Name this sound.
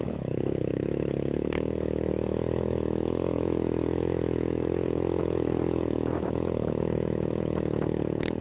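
motorcycle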